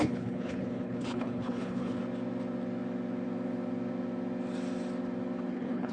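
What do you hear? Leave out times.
Microwave oven running with a steady electrical hum while a plastic toy spider burns inside it, giving a few sharp crackles.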